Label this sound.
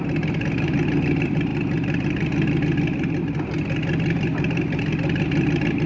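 aircraft engine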